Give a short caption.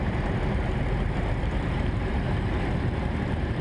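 Nanchang CJ-6's nine-cylinder radial engine and propeller running steadily in cruise flight, heard inside the cockpit as a constant loud drone.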